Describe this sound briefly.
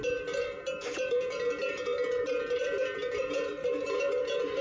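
Many livestock bells clanking and ringing together without a break, worn by a herd of horses milling about.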